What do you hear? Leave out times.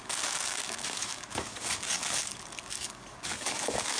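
Cardboard box being opened and its packing handled: packing tape torn, flaps knocked, and bubble wrap and plastic air cushions crinkling and rustling.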